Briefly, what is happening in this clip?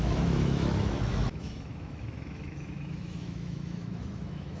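Ford Everest's exhaust through an aftermarket K-Racing muffler with a blued stainless tip.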